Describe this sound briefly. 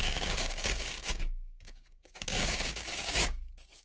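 Velcro (hook-and-loop) strips being peeled apart by hand.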